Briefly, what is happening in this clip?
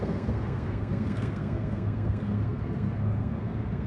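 City street traffic: cars passing through an intersection, a steady low rumble of engines and tyres.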